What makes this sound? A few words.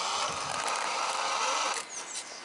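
RC truck motor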